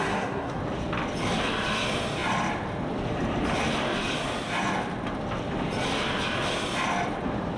Steel Factory in Kapfenberg - Stahlpresse (schuettelgrat)